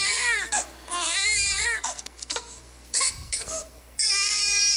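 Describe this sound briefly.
Newborn baby crying: a string of cries, each rising and falling in pitch, with short gaps between.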